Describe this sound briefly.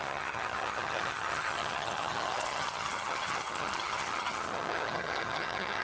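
Model railway locomotive running along the track: a steady whirr and rattle from its motor and wheels on the rails.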